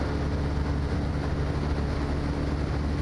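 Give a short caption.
Motorboat engine running steadily at speed, with water rushing past the hull.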